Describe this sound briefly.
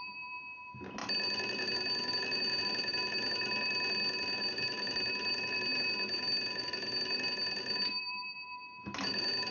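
Stromberg-Carlson wooden wall crank telephone's twin brass bells ringing steadily as its magneto crank is turned by hand. The ringing comes in three long spells.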